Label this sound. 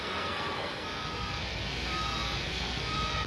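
backup alarm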